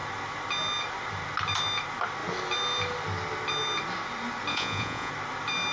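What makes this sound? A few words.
UPS alarm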